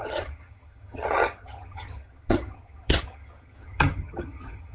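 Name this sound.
marker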